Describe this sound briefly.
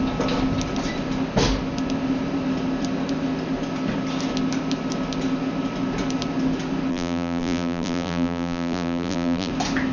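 Steady hum of running bench test instruments, with scattered clicks of front-panel keys being pressed and a few louder knocks.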